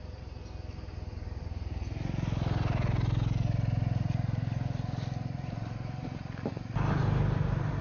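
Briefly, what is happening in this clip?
Low steady road rumble.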